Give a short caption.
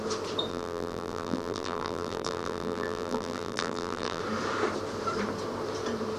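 Classroom room noise while students work on a written exercise: scattered small clicks and rustles over a steady low hum.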